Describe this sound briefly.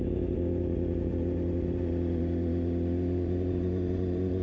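2018 BMW S1000R's inline-four engine running through a full Akrapovic exhaust while riding at low speed.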